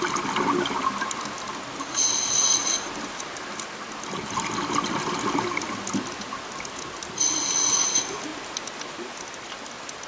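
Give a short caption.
A scuba diver breathing through a regulator underwater.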